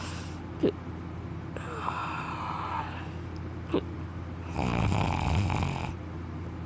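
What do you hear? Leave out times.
A young man snoring in deep sleep, lying on his back with his mouth wide open.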